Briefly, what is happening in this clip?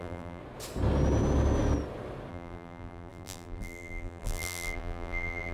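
Heavy truck manoeuvring.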